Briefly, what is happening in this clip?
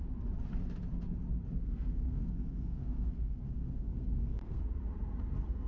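Cabin noise of a Boeing 737 MAX 8 landing, heard from the front row: a steady low rumble from the CFM LEAP-1B engines, airflow and the wheels on the runway through touchdown and the rollout.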